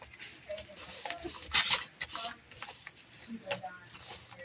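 Soft rubbing and rustling of paper as hands press and smooth a glued paper piece flat onto a journal page, with a couple of louder brushing strokes about two seconds in.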